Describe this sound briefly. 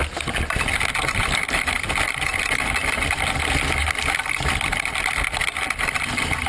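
Downhill mountain bike rolling fast over a rocky trail, heard close up from the handlebars: a steady rumble of wind and rolling noise with constant clattering and rattling as the tyres and frame hit stones.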